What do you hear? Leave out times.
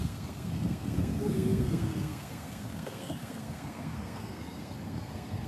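A freight train of autorack cars rolling past at speed, a steady low rumble of wheels on rails.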